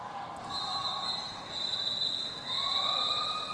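Roller derby skates rolling on the arena's sport-court floor, with a steady high-pitched squeal starting about half a second in and lower tones joining later.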